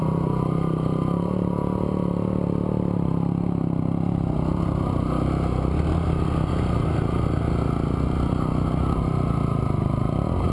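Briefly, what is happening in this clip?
Small motorcycle engine running steadily as the bike climbs a rough dirt trail, heard from on the bike itself.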